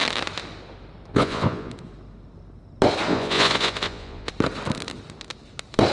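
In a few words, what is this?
fireworks cake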